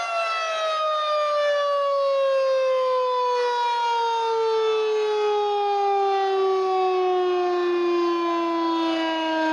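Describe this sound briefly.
Federal Signal 2001-130 rotating electromechanical outdoor warning siren sounding its steady alert tone.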